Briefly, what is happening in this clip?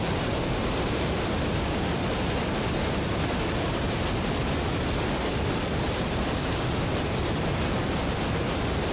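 Loud, steady rush of wind and engine noise from an Aeronca Chief light aircraft in cruising flight, picked up by an action camera mounted on the outside of the fuselage; an even noise with no distinct tones and no change.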